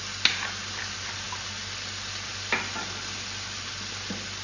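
Cabbage and green beans stir-frying in a hot pan, sizzling steadily, with two sharp clicks about half a second in and near three seconds.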